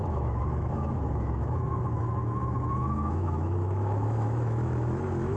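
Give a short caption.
Dirt late model race car's V8 engine, heard from inside the car at racing speed. It revs up on the straights and eases off into the turns.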